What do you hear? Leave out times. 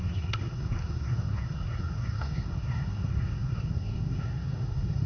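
Open-air ambience: a steady low rumble of wind on the microphone with birds chirping.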